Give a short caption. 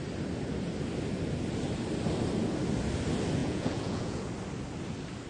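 Ocean surf with wind buffeting the microphone.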